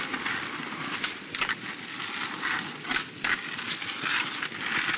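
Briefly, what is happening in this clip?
Skateboard wheels rolling over paving slabs in a steady rumble, broken by many sharp clacks and knocks as the board hits the ground.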